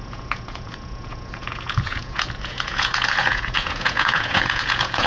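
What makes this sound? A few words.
plastic sleeve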